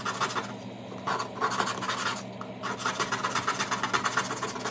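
Putty knife scraping baking-soda-softened latex paint off plywood in quick repeated scratchy strokes, pausing briefly twice.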